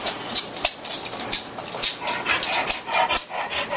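Dog claws clicking and scuffling on a hardwood floor as the dog moves about, with a short dog vocal sound in the second half.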